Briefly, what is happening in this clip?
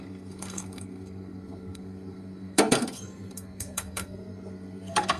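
Steel ladle knocking against a steel pot while stirring milk.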